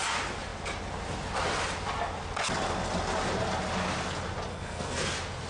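Sand being shovelled and filled into woven plastic sandbags: several short scraping swishes of a shovel and pouring sand, over a steady low hum.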